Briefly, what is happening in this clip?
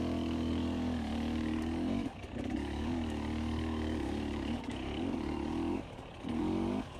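Husqvarna TE300i two-stroke enduro engine under way on a dirt trail, its revs rising and falling with the throttle and dropping briefly several times as the throttle is rolled off.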